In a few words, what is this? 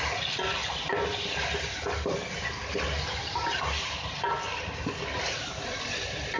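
frying food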